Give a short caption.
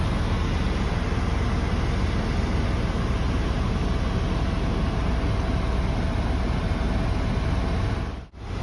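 Helicopter cabin noise: the rotor and engine drone loud and steady, with a few steady whining tones over a deep rumble.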